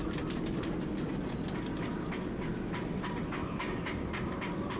workum, het zool: marina, berth h - the city, the country & me: marina, aboard a sailing yacht
stormy night (force 7-8), the wind is flapping the tarp
the city, the country & me: july 20, 2008